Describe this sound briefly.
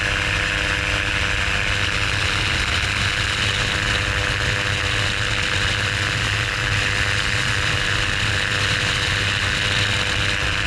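Flex-wing microlight trike's engine and propeller running steadily in cruise flight, with a rush of wind over an open cockpit.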